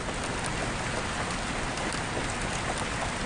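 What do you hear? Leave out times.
Steady rain falling on an attic roof skylight: a constant hiss of rain with individual drops ticking on the glass, and a low rumble of distant thunder now and then.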